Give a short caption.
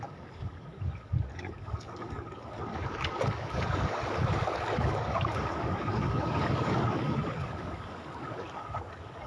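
Sea water sloshing and trickling against shoreline rocks, rising and falling in loudness.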